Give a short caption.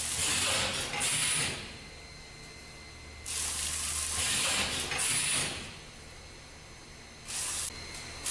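Samfull Q1-520 vertical form-fill-seal packing machine with its multihead combination weigher running through its bagging cycle, one bag per cycle.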